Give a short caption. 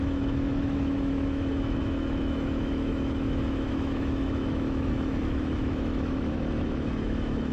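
KTM 520 four-stroke single-cylinder dirt bike engine running under way over a steady rushing noise.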